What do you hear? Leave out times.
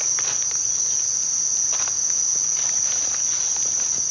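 Steady, high-pitched drone of forest insects, with irregular crackling footsteps through dry leaf litter and undergrowth.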